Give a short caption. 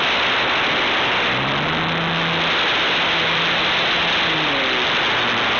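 Parkzone Radian motor glider's electric motor and propeller running, heard from a camera on the fuselage right beside the prop.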